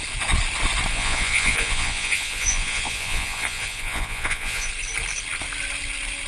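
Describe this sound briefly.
Mountain bike rattling over a rough, rocky trail: a steady rumble of tyres and frame with frequent sharp knocks and clatters as it hits rocks and roots.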